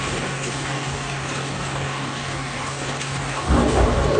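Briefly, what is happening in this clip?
Murky water and sludge gushing and splashing out of a drain pipe outlet as the blocked line is flushed with a high-pressure jetting hose. The flow surges louder several times over a steady low hum.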